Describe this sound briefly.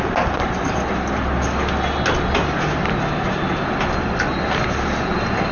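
A hand mixing raw chicken pieces in a wet yogurt marinade in a steel bowl, with a few sharp clicks or knocks.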